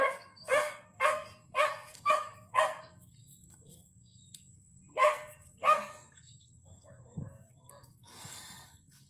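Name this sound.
dog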